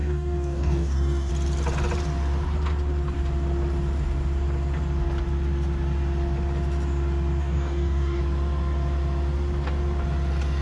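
Excavator's diesel engine running steadily: an even low drone with a constant higher whine over it.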